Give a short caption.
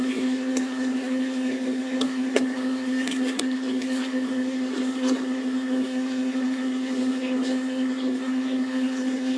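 A steady, unchanging mechanical hum: a loud low drone with a fainter high whine above it, with a few faint ticks.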